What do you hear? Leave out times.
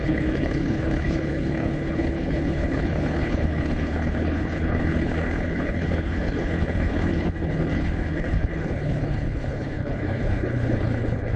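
Yamaha TT-R 230's air-cooled single-cylinder four-stroke engine running at a steady cruise, heard up close from the rider's chest with wind noise.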